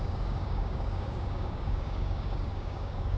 Soundscapes > Urban
AMB EXT Autovia Camiones camino a Linares 250529 01
Exterior Ambience in front of the highway. You can hear people aproaching to their car, closing the door and leave. Also trucks on the left or behind the recorder. Recorded using Sony PCM M10's internal mics with Rycote fur.
road, coches, camiones, autovia, ambience, highway